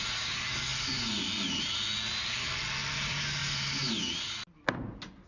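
A handheld power tool running steadily with a low hum and a high whine that dips twice. It cuts off suddenly, and about four sharp hammer blows on timber deck planking follow, the first the loudest.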